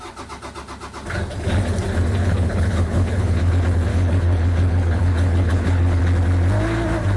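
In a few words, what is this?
loader engine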